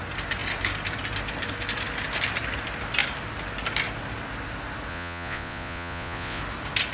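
Bottle washing machine running with a steady low hum, with irregular clusters of clinks and rattles as small glass bottles knock against the metal guides and against each other.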